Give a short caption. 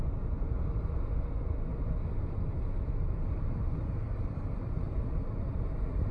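Steady low road and tyre rumble from a car driving at speed, heard inside the cabin.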